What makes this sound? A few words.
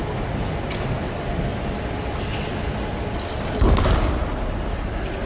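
body falling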